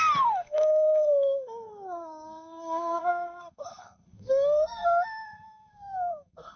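Two long, drawn-out howls. The first slides slowly downward, and the second rises and then falls away.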